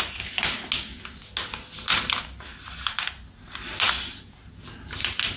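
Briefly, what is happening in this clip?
A4 paper being folded and creased by hand: irregular crisp rustles and short crackles as the folds are pressed flat.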